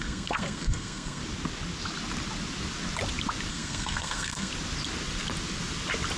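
Kayak paddle dipping into calm water: soft splashes and scattered drips and trickles from the blade. A single dull thump about half a second in.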